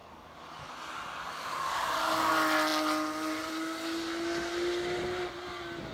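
Porsche 911 GT3's naturally aspirated flat-six going past at speed on a race track: the engine note swells to its loudest about two and a half seconds in, holding a steady high pitch, then drops in pitch as the car pulls away.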